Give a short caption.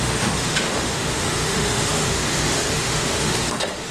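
An engine running steadily at constant speed.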